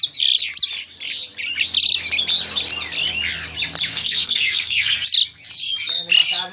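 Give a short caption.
Black-collared starling (Jalak Hongkong) calling continuously, a dense chatter of harsh squawks and squeaky notes.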